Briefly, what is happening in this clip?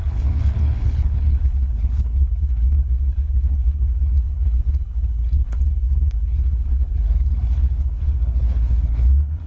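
A 1988 Ford Mustang GT's 5.0-litre (302 cu in) small-block V8, exhausting through Mac Pro dump mufflers, idling and heard from inside the cabin.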